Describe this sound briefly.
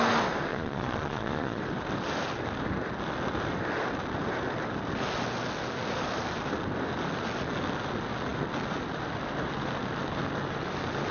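Steady rush of airflow and motor noise from a camera riding on a radio-controlled model airplane in flight.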